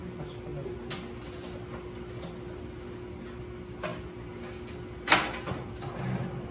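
A few sharp clicks and knocks of hard plastic being handled, the loudest about five seconds in and followed by smaller rattles, over a steady low hum.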